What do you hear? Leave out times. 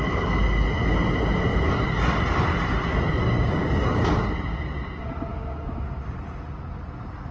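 A Linimo maglev train gliding past close by, its steady high whine sitting over a rushing hum.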